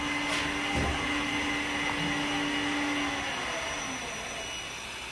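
Small elevator car travelling upward, heard from inside the car: a steady machinery whir with a low hum that holds for about three and a half seconds, and a low thump about a second in.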